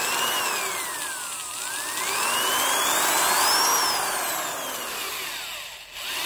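Porter-Cable 7514 half-inch corded drill running unloaded, its motor whine rising and falling as the variable-speed trigger is squeezed and eased. The whine dips out briefly near the end, then picks up again. It runs well, with no grinding from the gears.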